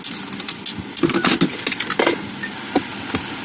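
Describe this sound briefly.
Metal clicks, clinks and rattles from taking apart a 1982 Panasonic NV-366 VHS recorder: screws undone with a screwdriver and the sheet-metal top cover and shields lifted off and set down. The knocks come irregularly, with quieter gaps between them.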